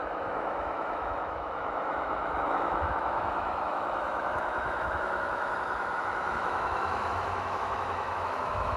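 Steady truck-engine running sound from a scale RC truck, over a low rumble with some rattle.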